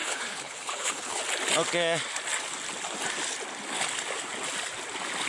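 Floodwater sloshing and splashing steadily around a person wading armpit-deep through it.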